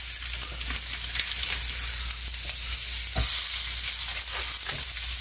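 Breakfast sausage patties sizzling in a hot electric skillet: a steady frying hiss with small crackles. About three seconds in, a short soft pat as another raw patty is pressed into the pan.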